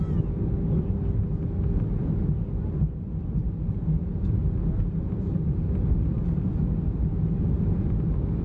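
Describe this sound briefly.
Airbus A319 cabin noise as the airliner rolls along the runway after landing: a steady low rumble from the engines and wheels, with a constant hum.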